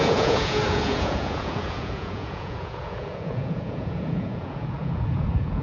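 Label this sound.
jet airliner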